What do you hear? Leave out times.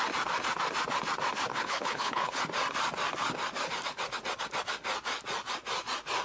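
Plastic bristle brush head of a Woolite Insta Clean carpet stain-remover bottle scrubbing back and forth on shaggy carpet, working the cleaner into a stain.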